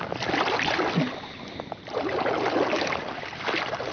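River water sloshing and splashing as a wading angler moves through it and works a landing net, in two rough spells, the second starting about two seconds in.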